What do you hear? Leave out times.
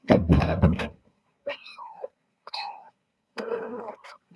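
Cats meowing in several short, falling calls.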